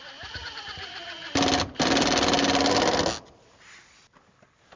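Milwaukee cordless impact driver driving a screw through a steel door jamb: a short spin about one and a half seconds in, then a rapid hammering clatter for just over a second as the screw seats.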